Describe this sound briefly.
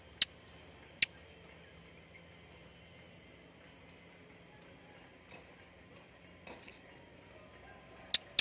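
Brown-chested jungle flycatcher calling.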